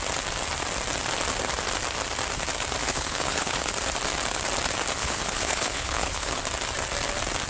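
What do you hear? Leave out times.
Steady rain falling, an even hiss of drops with no break.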